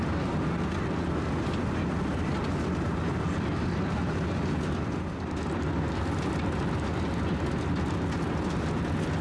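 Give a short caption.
Steady cabin noise of an Airbus A320 in cruise: the constant rush of airflow and engines, with a few faint clicks.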